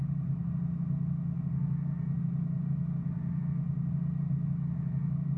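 Truck engine idling steadily with a low, even hum while the rig stands still.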